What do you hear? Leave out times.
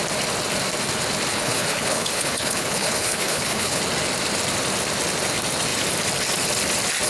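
A steady hiss with a few light clicks.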